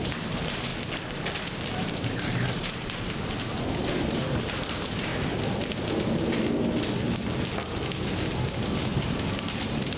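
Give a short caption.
Wooden houses burning fiercely: a loud, steady crackling and rushing of the fire, thick with small pops and snaps.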